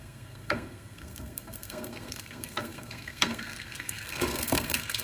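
Cubes of white tofu frying in plenty of hot oil. A few sharp pops at first, then the sizzle and crackle grows denser from about three seconds in.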